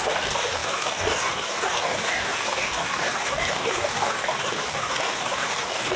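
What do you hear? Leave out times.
Water of a small cascading stream rushing and splashing over rocks, a steady, even rush with little depth.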